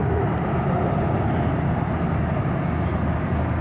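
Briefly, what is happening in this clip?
Steady wind noise buffeting the microphone, with tyre and road rumble from a KBO Breeze e-bike riding along.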